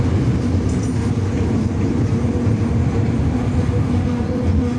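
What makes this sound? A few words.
train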